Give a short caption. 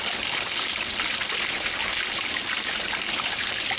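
Water rushing through and splashing inside a clear acrylic pressure-probe test box fed by a hose, with many small drips and splashes over a steady wash of running water.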